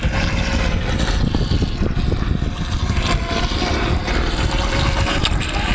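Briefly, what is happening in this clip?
Wind noise on the microphone.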